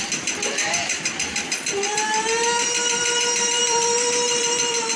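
Fast, steady clicking, about seven clicks a second, like a ratchet. From about two seconds in, a voice holds one long high tone over it.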